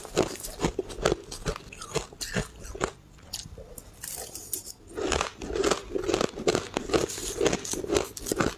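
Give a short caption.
Close-up chewing of a mouthful of blended shaved ice.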